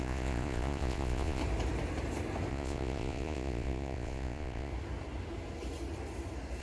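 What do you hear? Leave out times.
Enclosed autorack cars of a freight train rolling past at close range: a steady, loud rumble of steel wheels on rail with scattered light clicks.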